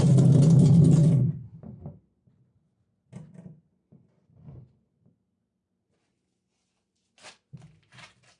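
Handling noise from the filming phone being moved: a loud rubbing against the microphone for about two seconds at the start, then a few shorter scuffs and knocks.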